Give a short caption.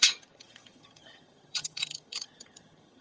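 A plastic Slime tire-sealant bottle and its fill hose being handled at a bicycle wheel while the hose is fitted to the valve stem: a scatter of irregular light clicks and knocks.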